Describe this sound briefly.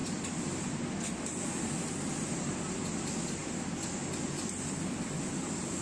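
Steady background noise of workshop machinery, an even mechanical din with a high hiss over it and a few faint clicks.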